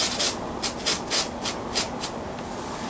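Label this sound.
grater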